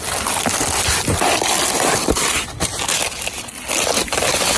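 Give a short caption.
Plastic backing strip being peeled off the self-adhesive seam of foam pipe insulation.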